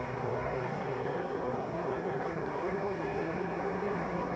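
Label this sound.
forwarder engine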